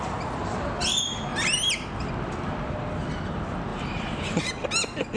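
Lorikeets squawking: two harsh screeches about a second in, then a quick run of shrill chirps near the end, over a steady background hiss.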